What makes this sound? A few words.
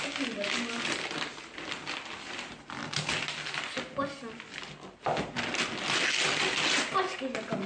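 wrapping paper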